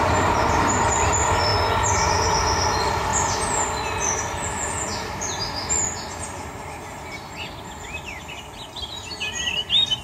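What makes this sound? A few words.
birds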